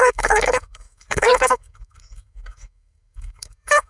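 Fast-forwarded speech, garbled into two short bursts in the first two seconds, with a brief blip just before the end.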